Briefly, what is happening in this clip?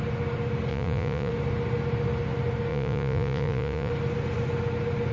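Cab noise of a John Deere 7R 310 tractor travelling down the road: the engine running steadily, with a steady whine over it.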